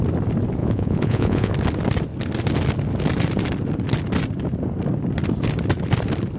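Wind buffeting the microphone of a handlebar-mounted camera on a mountain bike riding fast over a rutted dirt track. From about two seconds in there are frequent rattles and knocks as the bike jolts over the bumps.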